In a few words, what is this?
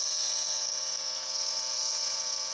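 brush cutter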